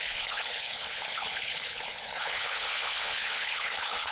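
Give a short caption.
Trout frying in hot oil in a pan over an open fire, sizzling and crackling steadily.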